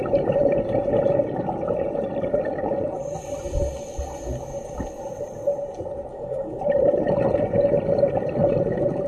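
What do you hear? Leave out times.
Underwater scuba-dive audio: a diver breathing through a regulator.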